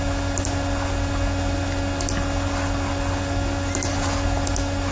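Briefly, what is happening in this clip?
Computer mouse clicks: single clicks and quick double clicks.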